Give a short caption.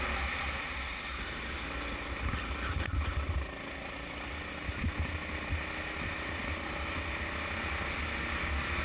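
Honda-engined Sodi kart running at speed, recorded onboard. The engine note climbs slowly as it accelerates and drops back into the corners, several times over, under heavy low rumble and wind on the microphone.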